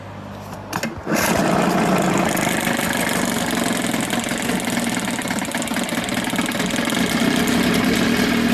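1978 Chrysler 9.9 hp two-stroke outboard starting from cold: a sharp click, then the engine catches about a second in and settles into a steady, rapid idle with its leg in a water-filled test barrel.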